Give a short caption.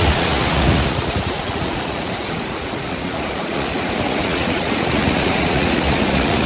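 Sea waves breaking over a rocky shore: a steady rushing wash of surf that swells and eases.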